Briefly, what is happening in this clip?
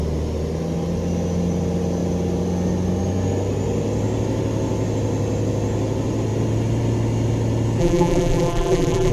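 Car engine at full throttle in fourth gear, held by a chassis dynamometer in speed mode.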